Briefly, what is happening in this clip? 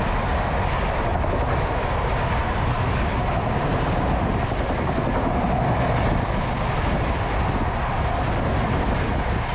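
Bengaluru Rajdhani Express overtaking a standing train at close range.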